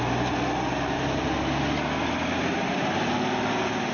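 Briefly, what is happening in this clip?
A 2023 Pierce pumper fire engine's diesel engine running as the truck pulls out of the station bay, with short hisses from its air brakes. Its engine revs climb in steps as it accelerates away.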